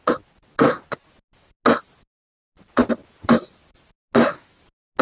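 Chalk writing on a blackboard: about ten short, separate scrapes and taps as words are written, with dead silence between them.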